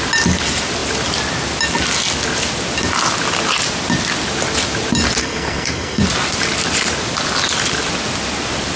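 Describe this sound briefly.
Loose glitter, sequins and small decorative pieces being stirred by hand through slime in a glass bowl: light, irregular clicks and clinks against the glass.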